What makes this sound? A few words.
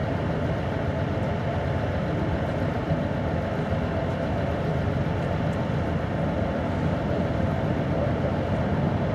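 jet airliner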